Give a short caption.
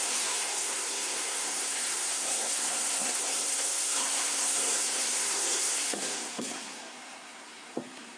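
CNC router spindle running with its bit milling a pocket into a wooden board, a steady high hiss of cutting.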